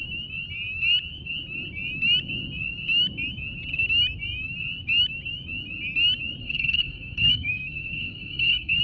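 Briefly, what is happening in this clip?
A dense chorus of spring peepers: many short, rising peeps overlapping without a break.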